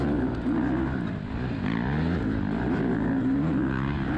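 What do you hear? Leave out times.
Off-road dirt bike engine heard from on the bike, revving up and down as the rider works the throttle and gears through trail riding, its pitch rising and falling continuously, with occasional clatter from the trail.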